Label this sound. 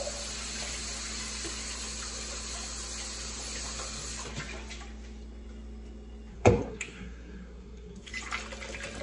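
running water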